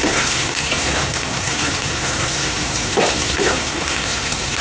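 Chopped onions and green capsicum sizzling in hot olive oil in a non-stick kadhai over a high flame, with a steady frying hiss. A wooden spatula stirs them, giving a few sharper scrapes against the pan.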